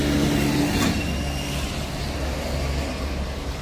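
A steady low mechanical drone, like an engine or motor running.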